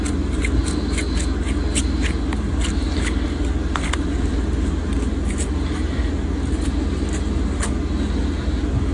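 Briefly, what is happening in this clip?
Handheld hot-air heat gun blowing, softening the adhesive under a phone's back glass.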